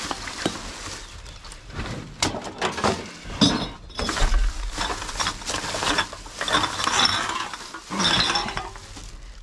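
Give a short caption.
Glass bottles and jars clinking and knocking against each other as they are handled and sorted, in a continual busy clatter.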